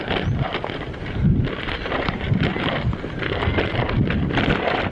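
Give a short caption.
Wind buffeting an action camera's microphone while a bicycle rides over a rough dirt and gravel track, with tyre noise and frequent bumps and rattles.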